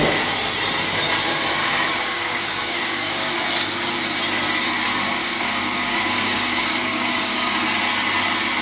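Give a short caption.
PILOUS ARG 200 metal-cutting band saw running with no cut under way: a steady hum and high whine from its motor, drive and band blade.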